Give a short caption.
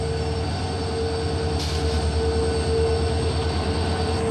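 Twin WDG4 (EMD GT46MAC) diesel-electric locomotives, their 16-cylinder two-stroke EMD 710 engines running under load as they approach at the head of a freight train.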